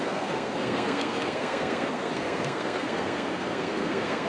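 Ocean surf breaking and washing along the shore, a steady rush of water noise.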